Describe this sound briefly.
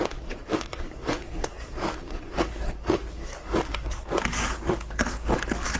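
Shaved ice being bitten and chewed close to the microphone: a dense run of crisp, crackling crunches, thickening into louder flurries as fresh mouthfuls are bitten.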